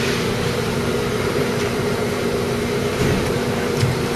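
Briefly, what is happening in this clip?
Steady low hum with a faint hiss: the background of a quiet room, with no distinct events.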